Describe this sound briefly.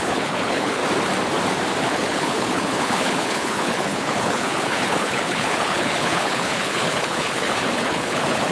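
Mountain creek rushing over rocks close by, a loud, steady, even rush of water.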